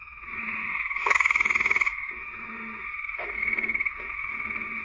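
Gray treefrogs (Hyla versicolor) calling in a chorus: overlapping rapid trills. One close male's loud trill, just under a second long, stands out about a second in.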